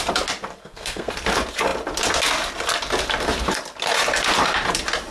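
Clear plastic clamshell blister packaging crackling and crinkling as it is pried apart by hand, with many sharp clicks and a short lull a little before four seconds in.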